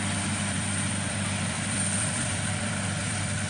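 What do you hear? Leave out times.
Kubota DC-60 rice combine harvester running while it cuts standing rice: a steady diesel engine drone with a constant low hum, unchanging throughout.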